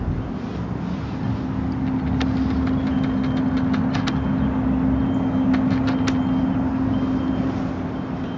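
A steady low machine hum with one constant tone, growing a little louder about one and a half seconds in, with scattered sharp clicks over it.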